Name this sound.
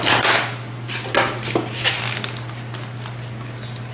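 craft handling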